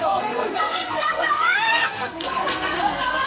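A crowd of people shouting over one another in a shoving match, several raised voices at once, some high and strained, with a few brief knocks partway through.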